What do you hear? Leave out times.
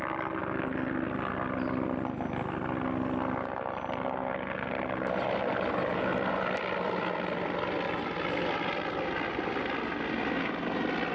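Bell 412 twin-engine helicopter flying close by at low altitude, its four-blade main rotor beating steadily.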